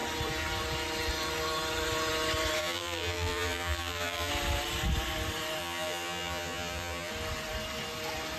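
Small electric motor of a Force1 Velocity H102 RC speedboat whining steadily as the boat runs across a swimming pool, with a hiss of water spray. The whine dips in pitch and comes back between about three and a half and five and a half seconds in as the throttle changes, and a low thump stands out about four and a half seconds in.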